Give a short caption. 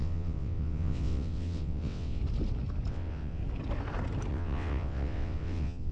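Wind buffeting the helmet camera's microphone as a downhill mountain bike descends a rough dirt and gravel trail, with tyre noise and frequent knocks and rattles from the bike over bumps.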